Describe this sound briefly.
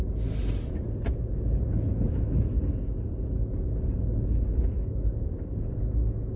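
Car driving along a paved road: a steady low rumble of engine and tyre noise, with a faint steady hum over it.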